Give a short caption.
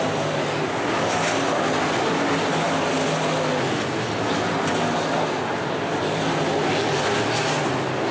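A pack of dirt-track modified race cars' V8 engines running at racing speed around the oval. Several engines overlap, their pitch rising and falling as cars pass and go round the turns.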